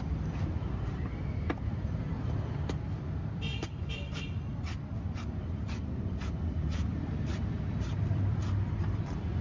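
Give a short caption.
A large broad-bladed knife chopping and shaving the husk off a young green coconut.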